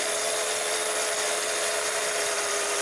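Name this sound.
track saw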